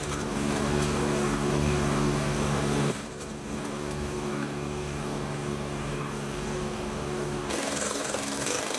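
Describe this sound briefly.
Hydraulic jack hammer attachment on a tracked mini skid steer pounding and breaking concrete, over the machine's engine running. The sound changes abruptly a few times, where louder hammering stretches come and go.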